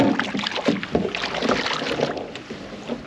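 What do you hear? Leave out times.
Water splashing and sloshing in repeated surges as a hooked fish thrashes at the surface close to the boat, with scattered sharp knocks and clicks.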